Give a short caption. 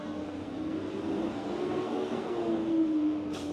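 Street traffic: a motor vehicle drives past.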